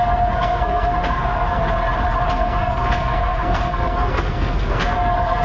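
Vintage oil tractor engines running slowly as they pass, with heavy exhaust beats about twice a second. A steady whistle-like tone sounds over them and drops out briefly a little after four seconds in.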